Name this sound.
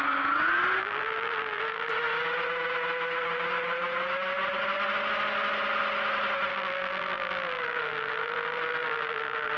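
drone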